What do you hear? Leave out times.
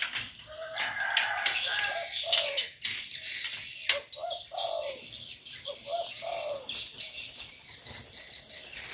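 Birds in an aviary: doves cooing in low, gliding calls, with wings flapping and small birds chirping throughout.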